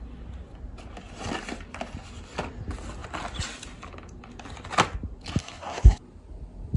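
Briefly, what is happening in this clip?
Packaging and objects being handled by hand: cardboard boxes and wrapping rustled, scraped and moved about in short irregular bursts, with three sharp knocks as things are set down or bumped.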